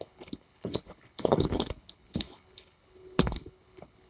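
A few faint clicks and taps of a small plastic Bakugan ball being handled and rolled on a tabletop, the clearest about three and a half seconds in.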